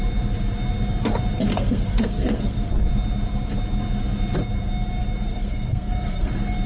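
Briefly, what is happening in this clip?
A car being refuelled at a gas pump.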